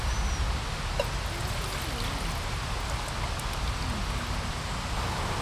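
Fast-flowing river rushing steadily over rocks, an even watery hiss with a low rumble beneath.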